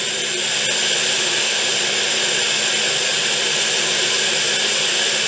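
Hot air rework station blowing a steady hiss of air onto a replacement chip, reflowing the solder beneath it; the hiss dips briefly right at the end.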